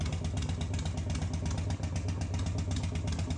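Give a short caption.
Harley-Davidson Sportster's air-cooled V-twin, freshly bored to 1275 cc with a new top end, running steadily at idle just after a cold start, with the choke pulled out a tiny bit, during its break-in heat cycle.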